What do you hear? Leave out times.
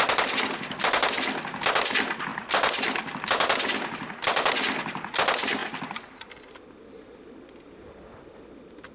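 Stoner 86 (ARES LMG-1) 5.56 mm belt-fed light machine gun firing from its bipod.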